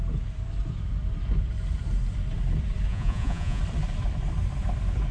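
Steady low rumble of a car driving slowly through shallow floodwater, heard from inside the cabin, with an even hiss of the tyres in the water.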